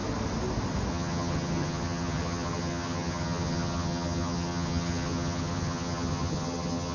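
Rain and city traffic: an even, steady hiss with a strong low rumble underneath.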